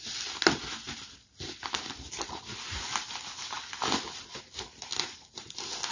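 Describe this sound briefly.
Plastic bubble wrap crinkling and crackling as it is pulled off a boxed action figure, with sharp crackles throughout.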